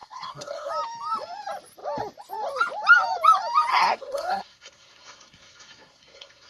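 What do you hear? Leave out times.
A litter of German shepherd puppies whining and yelping together, many short calls overlapping.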